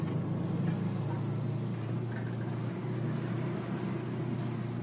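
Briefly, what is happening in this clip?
Subaru WRX's turbocharged flat-four engine heard from inside the cabin while driving.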